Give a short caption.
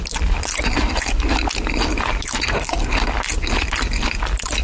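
Close-miked chewing of bakery bread: a dense run of small crunches and wet mouth clicks.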